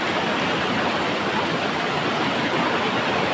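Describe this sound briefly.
Rushing water of a muddy stream pouring over rocks and rapids, a steady rush.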